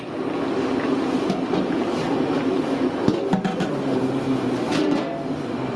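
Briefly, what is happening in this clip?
Metal ladle clanking and scraping in a large aluminium pot of biryani rice, with many sharp clinks over a steady background noise.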